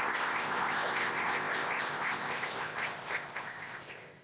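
Audience applauding: a dense patter of many hands clapping that dies away over the last couple of seconds.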